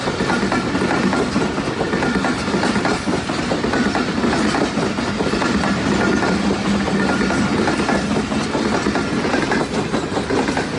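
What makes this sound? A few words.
train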